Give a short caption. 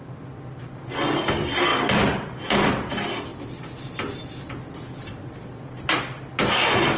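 Metal shop work.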